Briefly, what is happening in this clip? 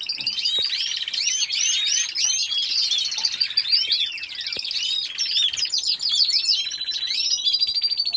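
A flock of canaries singing and chirping together with other small cage birds.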